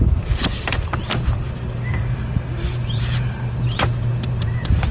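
Paper instruction booklet being handled, giving a few sharp crisp rustles and clicks over a steady low hum, with a few faint short rising bird chirps.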